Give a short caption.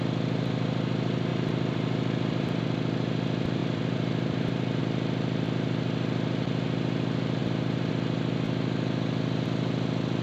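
Tanabe HC 277A reciprocating main air compressor running steadily under load on a test run, pumping up to about 3 MPa (30 bar), with a steady low mechanical drone.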